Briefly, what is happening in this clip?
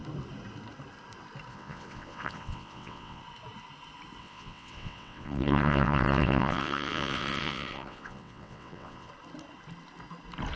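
Scuba regulator exhaust bubbles heard underwater.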